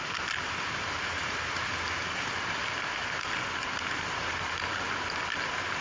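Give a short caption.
Model train rolling along 00 gauge track, heard from a camera riding on the train.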